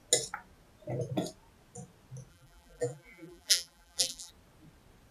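Small objects being handled while someone hunts for a ring: a handful of light clicks and knocks, spread out and irregular.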